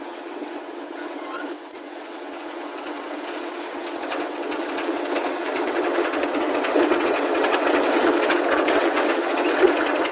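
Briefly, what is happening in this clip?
Narrow-gauge diesel locomotive hauling a train of sugar-cane wagons, growing louder as it approaches, with the wagons rattling and clanking on the track.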